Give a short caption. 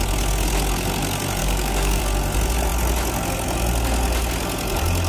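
Mahindra tractor's diesel engine running under load as it hauls a trailer of stone slabs.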